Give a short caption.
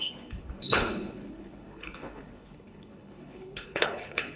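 A series of sharp knocks and clicks.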